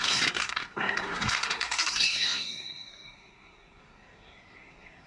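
Metal clattering and clinking as the van's car jack and its steel handle are handled on concrete, ending about two seconds in with a ringing metallic clank that dies away.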